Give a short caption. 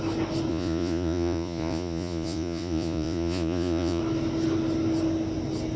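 Graphite pencil shading on paper.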